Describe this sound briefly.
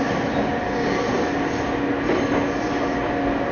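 Train running on the rails from inside the passenger car: a steady rumble with wheels squealing against the rails as high tones that swell and fade.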